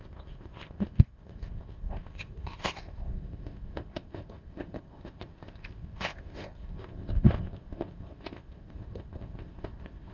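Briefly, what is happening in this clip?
Close-up sounds of a person chewing and crunching food.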